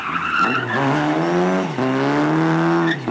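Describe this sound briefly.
Lada saloon rally car's engine revving hard, its pitch climbing and dropping over and over as the driver accelerates and lifts between tight turns, with tyres skidding on the dusty surface.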